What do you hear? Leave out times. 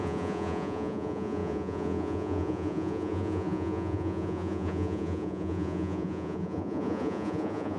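Small boat's motor running steadily under way, with water and wind noise around it.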